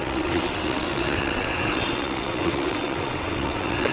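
Steady background hum with a low rumble and an even hiss, unchanging throughout, like a room appliance running.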